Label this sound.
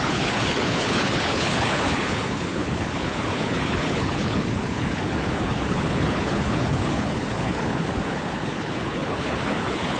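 ocean waves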